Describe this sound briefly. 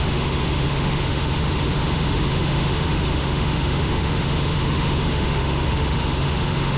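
Helicopter in flight: the steady, unbroken drone of its engine and rotor, with a low held hum.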